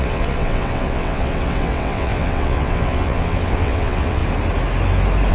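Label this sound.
bus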